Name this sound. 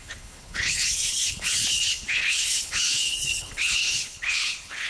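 animal call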